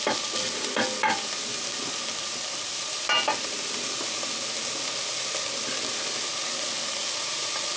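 Diced onions sizzling gently in butter on low heat in a stainless steel saucepan as they soften and turn translucent, a steady soft hiss. A few knocks of a wooden spoon against the pan in the first seconds, the loudest about three seconds in.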